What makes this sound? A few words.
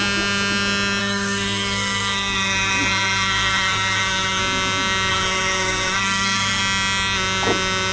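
electrical hum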